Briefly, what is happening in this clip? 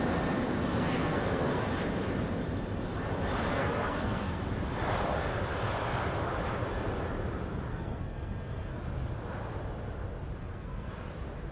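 Airbus A330-300 jet airliner's twin engines spooling up for takeoff.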